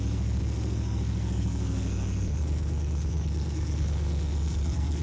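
A cammed LS V8 truck engine runs very loud and steady right at the microphone, dropping slightly in pitch about two seconds in.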